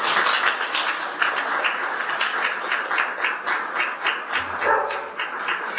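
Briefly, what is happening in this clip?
Audience applauding.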